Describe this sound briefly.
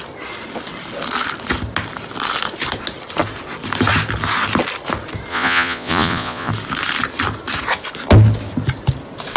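Hands squeezing, stretching and poking slime, making dense crackling and popping clicks in bursts.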